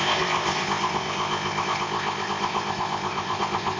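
Electric piston air compressor running steadily, its pump pulsing fast and evenly over a constant low hum.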